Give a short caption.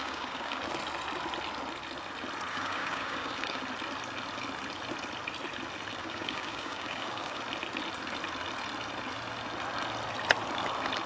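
Thin stream of water falling steadily into a concrete trough: a faint, continuous trickle and splash.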